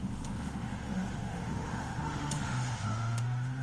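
Car engine idling steadily, its low note dipping slightly and then holding a little stronger near the end, with a couple of faint clicks in the middle.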